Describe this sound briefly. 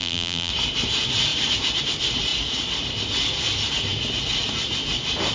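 Nigro external-lid pressure cooker hissing steadily as steam escapes through its valve, the sign that it has come up to pressure.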